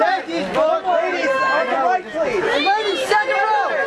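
Several voices talking and calling out over one another without a break: the chatter of photographers on a press line.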